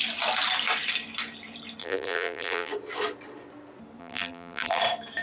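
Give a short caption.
Wire spider strainer scooping boiled eggs out of a saucepan of water.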